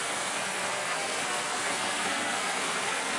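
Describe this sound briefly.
Kobelco hydraulic excavator's diesel engine running close by while it works, with heavy road traffic going past.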